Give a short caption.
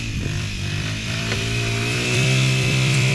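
Kawasaki 50 youth ATV's small engine running as the quad drives toward the camera through rutted snow, its pitch wavering with the throttle.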